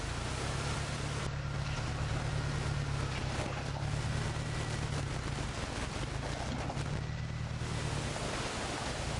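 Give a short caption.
Lifted 1993 Jeep Wrangler YJ's engine running at low speed as it crawls over logs and rocks on a steep dirt hill climb, with a river's steady rush underneath.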